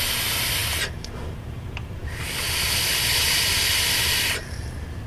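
A draw on a Horizon Tech Vertex Plus rebuildable tank atomizer: air hissing through its wide-open air holes for about a second, a short pause, then a longer hissing exhale of vapor lasting about two seconds.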